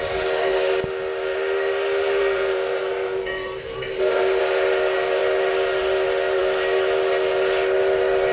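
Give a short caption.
Steam locomotive No. 3's whistle blown in two long blasts as it nears a road grade crossing.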